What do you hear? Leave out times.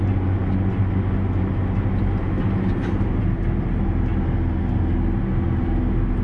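JCB Fastrac 8310 tractor's six-cylinder diesel engine and drivetrain droning steadily inside the cab at road speed.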